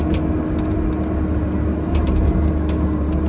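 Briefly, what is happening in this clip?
Bobcat E50 mini excavator's diesel engine running steadily under hydraulic load, heard from inside the cab, with a constant hum.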